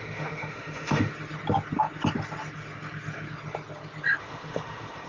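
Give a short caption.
A wooden stick scraping and tapping inside an empty Harley Sportster fuel tank as it is worked around through the pump opening to clean out corrosion: a handful of short, irregular knocks and scrapes.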